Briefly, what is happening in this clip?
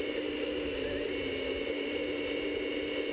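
Hydraulic pump of a 1/14-scale RC excavator whining steadily as the excavator digs and swings its bucket, the pitch wavering slightly.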